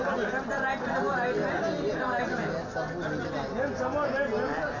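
Several people talking at once: overlapping chatter with no single voice standing out.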